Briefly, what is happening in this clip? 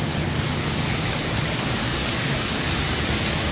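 Water pouring and splashing into a koi pond, a steady, even rushing with a low hum beneath it.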